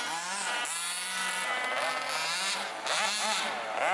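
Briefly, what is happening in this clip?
Small engines of two large radio-controlled model cars running and revving, their pitch rising and falling over and over as the cars accelerate and slow.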